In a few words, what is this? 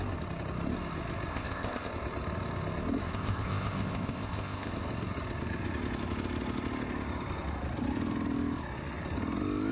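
motorcycle engine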